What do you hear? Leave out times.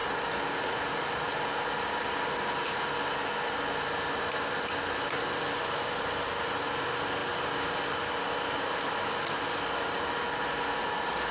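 Steady background hiss with a faint hum, broken by a few small, faint clicks and taps from a small screwdriver backing out the laptop LCD panel's screws and the screws being set down on the table.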